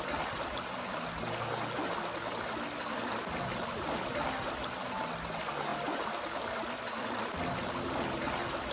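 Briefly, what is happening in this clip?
Water gushing steadily from a fountain spout, an even rushing and splashing flow with low gurgling notes that shift in pitch.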